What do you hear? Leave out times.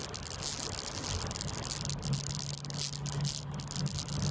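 1990 Mazda Miata's 1.6-litre four-cylinder with aftermarket header and exhaust, heard from inside the cabin at track speed. It runs with a low drone as the car slows for a corner.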